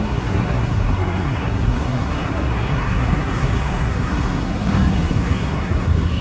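Steady rushing of muddy floodwater flowing across a road and spilling over debris, with a low rumble of traffic underneath.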